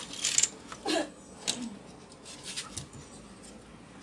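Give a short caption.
Scattered clicks and light knocks of plastic parts and circuit boards being handled as a laptop's motherboard is worked loose and lifted out of its case.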